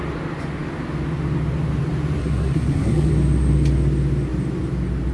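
Sharp top-load washing machine running after being started on spin, with no E2 error now that its water-level sensor has been replaced. It makes a low steady hum that swells toward the middle and eases off, with a single click about three and a half seconds in.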